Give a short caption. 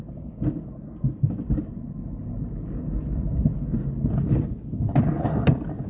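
Mountain coaster sled being hauled up the lift section of its metal rail track, the wheels rumbling on the rails.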